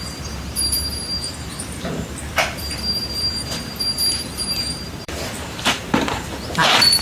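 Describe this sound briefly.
Small metal bell hung on a cow's neck tinkling on and off as the cow moves, with a few short splashy squirts of milk from hand milking.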